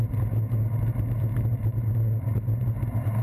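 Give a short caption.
Wind and road rumble from a bicycle riding on wet city streets, picked up by a handlebar-mounted GoPro. It is loud and steady.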